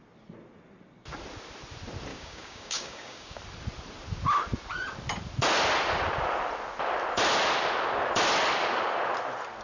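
Three loud, sudden bangs in the second half, each dying away over a second or more, after a few sharper knocks.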